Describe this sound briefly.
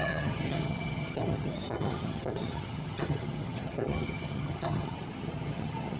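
A heavy butcher's cleaver chopping through goat rib meat and bone onto a wooden chopping block: about nine sharp chops at uneven intervals.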